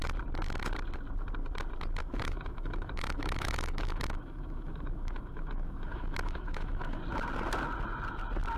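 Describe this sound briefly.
Loud wind rumble on the microphone of a handlebar-mounted action camera, with frequent knocks and rattles as the bike jolts over a rough dirt trail.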